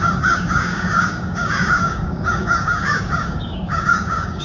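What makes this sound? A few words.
animal calls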